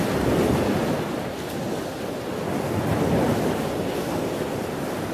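Ocean surf washing on a beach, a steady rush of waves that fades out near the end.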